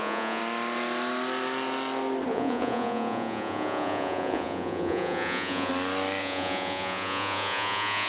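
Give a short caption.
Race car engines on a gravel hill climb, accelerating hard and revving up and dropping back again and again through gear changes, from several cars in turn, one of them a winged open-wheel buggy.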